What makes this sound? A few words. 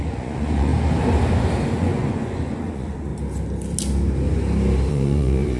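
rumble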